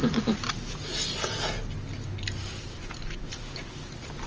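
People chewing food at close range, with a few light clicks of chopsticks and food containers. A brief voice sound comes at the very start.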